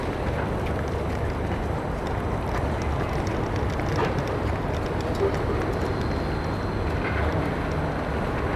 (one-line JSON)
{"title": "SERGELS TORG, Stockholm, Sweden - Everyday city sounds", "date": "2019-02-21 09:49:00", "description": "People walking on Sergels Square. Elementary school class passes by.\nRecorded with Zoom H2n, 2CH setting, deadcat, handheld.", "latitude": "59.33", "longitude": "18.06", "altitude": "25", "timezone": "GMT+1"}